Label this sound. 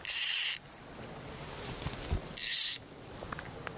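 fly reel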